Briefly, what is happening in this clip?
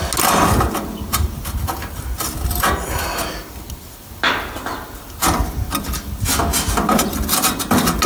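Hands untwisting electrical wires and handling plastic wire nuts in a swamp cooler's junction box: scattered small clicks and rubbing, with a low rumble underneath.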